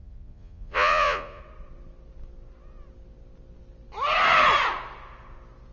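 Two long cawing calls like a crow's, about three seconds apart, each rising then falling in pitch and followed by a faint echo. They play from a vinyl record over a steady hum and surface crackle.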